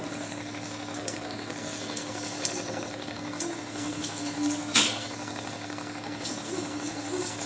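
Reverse-osmosis water purifier's booster pump running with a steady hum and buzz. The presenter puts the noise down to vibration from the loose pipe leaving the pump. One sharp click a little after four and a half seconds in.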